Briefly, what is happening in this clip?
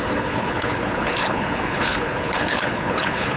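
A scraper drawn across a metal nail-stamping plate.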